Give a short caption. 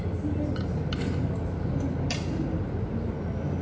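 Forks clinking against ceramic plates several times over a steady low hum.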